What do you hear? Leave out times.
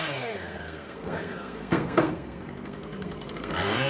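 Chainsaw running at high revs while cutting through the tree trunk.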